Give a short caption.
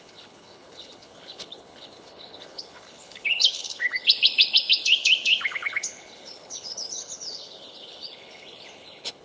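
Songbirds singing in short phrases and rapid trills.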